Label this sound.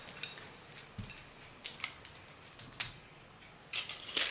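aluminium foil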